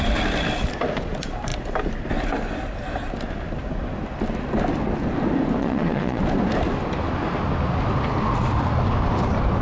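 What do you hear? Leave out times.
Mountain bike rolling fast down a dirt trail.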